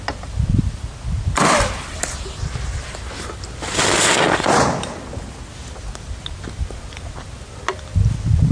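A 37mm launcher fires once, a sharp bang about a second in, loading a 3D-printed fin-stabilized projectile downrange. About two and a half seconds later comes a longer rush of noise lasting about a second.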